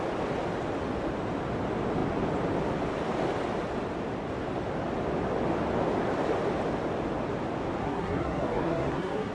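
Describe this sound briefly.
Ocean surf.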